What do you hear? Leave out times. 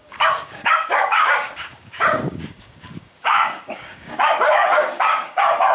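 White Hungarian Puli barking in runs of quick barks separated by short pauses.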